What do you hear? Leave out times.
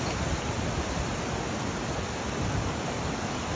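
Shallow river rapids: white water rushing and churning over flat rocks, a loud, steady, unbroken rush.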